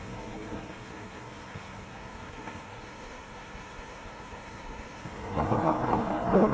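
Steady rain hissing during a thunderstorm. About three quarters of the way through, a loud rolling rumble of thunder sets in and keeps building.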